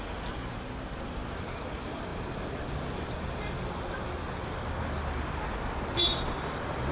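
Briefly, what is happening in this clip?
Road traffic on a busy city avenue.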